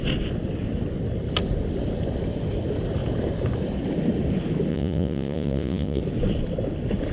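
Steady rush of seawater flowing around shoreline rocks, with one sharp click about one and a half seconds in.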